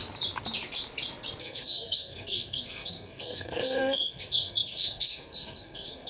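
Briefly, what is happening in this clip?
Amazon parrot bathing in a bowl of water, splashing and flapping its wings in rapid, uneven bursts.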